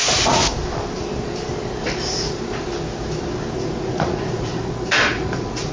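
Onions and garlic sizzling in a frying pan for about a second, then cut off suddenly. Low room tone with a faint hum follows, with a light click and then a sharp knock near the end.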